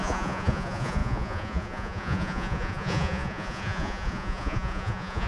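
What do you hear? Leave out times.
Wind buffeting an action camera's microphone as the wearer skates, a steady heavy rumble.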